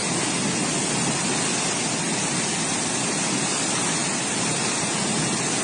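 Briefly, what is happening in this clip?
Water pumped by large lift-irrigation pumps surging out of wide delivery outlets into a canal: a steady, even rush of churning water.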